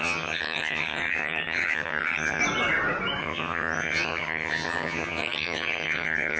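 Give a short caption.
Many caged songbirds singing at once: a dense, continuous chorus of overlapping chirps, trills and whistled phrases.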